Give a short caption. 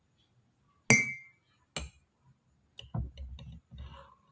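A metal spoon scooping and scraping inside a glass jar, with three sharp ringing clinks of metal on glass.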